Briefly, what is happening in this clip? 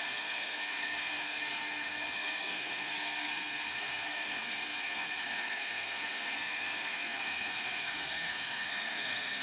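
CNC router spindle spinning up.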